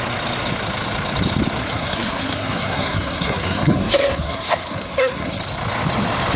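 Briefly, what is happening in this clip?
Mack E6 11-litre inline-six diesel of a 1986 Mack R688ST dump truck running while the single-ram hydraulic hoist raises the steel dump bed.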